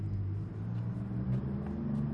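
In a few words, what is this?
car engine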